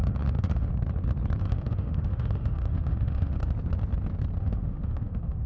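Space Shuttle Columbia's two solid rocket boosters and three main engines during ascent: a loud, steady, deep rumble shot through with rapid crackling, heard from a viewing site a few miles from the launch pad.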